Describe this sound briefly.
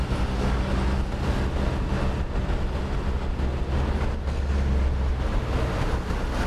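Riding noise from an automatic scooter moving in heavy truck traffic: steady low rumble and wind noise on the handlebar-mounted microphone.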